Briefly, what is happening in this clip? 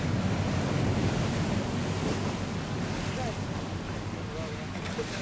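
Strong wind on the microphone over choppy water breaking and washing, rising and falling in gusts.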